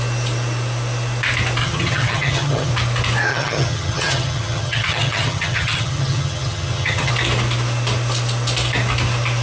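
Young great spotted woodpecker pecking at a peanut cake in a wire hanging feeder: irregular sharp taps and clicks, some in quick clusters, over a steady low hum.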